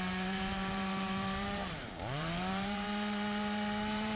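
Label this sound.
chainsaw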